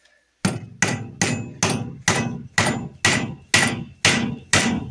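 Needle-nose pliers tapping the head of a straightened nail set in a wooden board: about ten sharp metal-on-metal strikes, roughly two a second, each ringing briefly.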